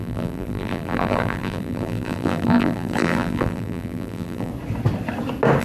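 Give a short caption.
A few sharp knocks and taps on a plastic high-chair tray as a toddler pats it and handles a spoon.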